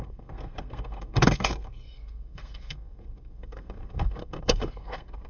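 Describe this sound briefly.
Plastic dashboard trim on a 2009 Toyota Corolla being pulled off by hand.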